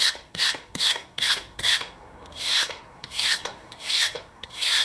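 The sharp metal pins of an onion-holding comb rasp along a boiled yucca leaf in repeated strokes, stripping off the flesh and separating the fibres. The strokes come quickly, about three a second, then slow to longer strokes spaced well apart after about two seconds.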